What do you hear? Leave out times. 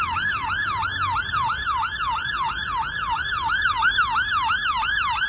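Fire engine's two-tone emergency siren on a fast yelp.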